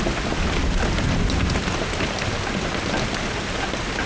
Mont-Saint-Guibert, Belgique - Rain
It's raining since a long time. It's a small storm. Just near a shed, a gutter is dismantled. Drops are falling on a old wheelbarrow.